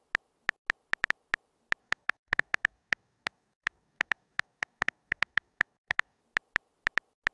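Simulated phone-keyboard typing clicks, about four half a second in uneven runs with short pauses, as a message is typed out letter by letter.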